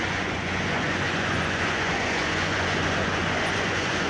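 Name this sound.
tyre splash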